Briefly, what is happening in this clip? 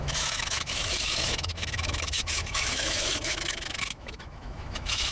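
Hand wire brush scrubbing loose surface rust off a rusty steel bracket, rapid back-and-forth scratching strokes with a few brief pauses. This is a quick rust clean-up before rust-converting paint.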